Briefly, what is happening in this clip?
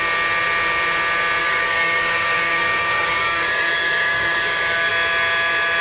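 Hot air rework gun running.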